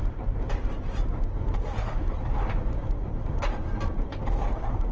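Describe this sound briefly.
Footplate sound of an LMS 'Jinty' 0-6-0 tank engine on the move: a steady low rumble, with scattered scrapes and clangs of the fireman's shovel as coal is fired into the firebox.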